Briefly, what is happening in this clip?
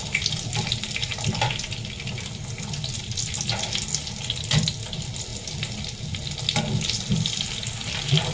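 Food sizzling in a frying pan over a gas burner: a steady crackling hiss, with metal tongs clicking against the pan now and then as pieces are turned and lifted out.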